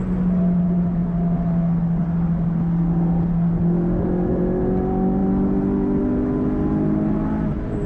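Renault Clio 182's 2.0-litre four-cylinder engine with a cone filter intake, heard from inside the cabin under track driving. The note sags slightly through a corner, then climbs steadily as the car accelerates, breaking off abruptly near the end.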